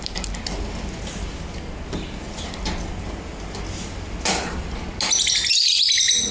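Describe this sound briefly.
Lovebirds chirping.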